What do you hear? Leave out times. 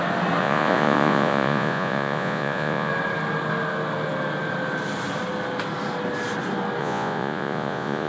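Aoimori Railway 701-series electric train running, heard from inside the passenger cabin: a steady rumble of wheels and running gear with a motor whine that falls slowly in pitch as the train slows.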